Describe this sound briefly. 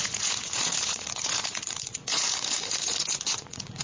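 Thin plastic packaging crinkling and rustling as a pop-it fidget spinner is unwrapped from its clear plastic bag.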